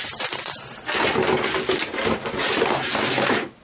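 Packaging rustling and crinkling, with a few light knocks, as a bottle is lifted out of a cardboard kit box.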